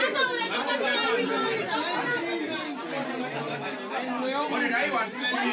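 Several people talking over one another at once, a crowd's overlapping voices.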